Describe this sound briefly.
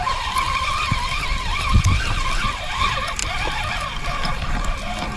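Spinning reel being cranked.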